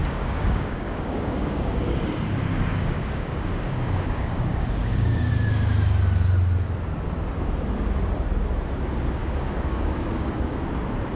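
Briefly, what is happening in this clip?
City street traffic: a steady road rumble of cars going by.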